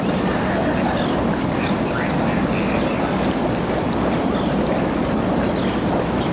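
Steady rush of moving pond water, with faint short high bird chirps scattered through it.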